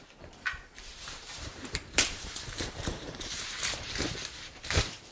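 Rustling and crackling of leafy flower stems and foliage being handled and worked into an arrangement, with a few sharper clicks and snaps along the way.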